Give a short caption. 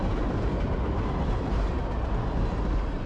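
Norfolk Southern freight train's loaded container cars rolling past at speed close by: a steady, loud noise of steel wheels on rail with faint, irregular clicks over the rail joints.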